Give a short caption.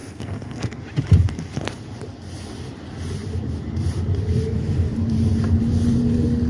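A car's engine and tyres heard from inside the cabin as it creeps forward a short way on a wet street.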